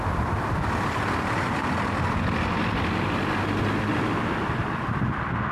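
Steady outdoor rumble and hiss, with wind buffeting the microphone in irregular low gusts.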